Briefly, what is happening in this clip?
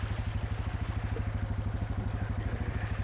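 Yamaha ATV's single-cylinder four-stroke engine idling steadily with an even low putter.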